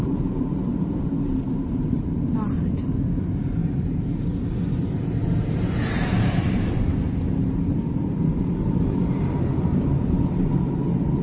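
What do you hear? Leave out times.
Inside a moving car's cabin: steady low road and engine rumble while driving.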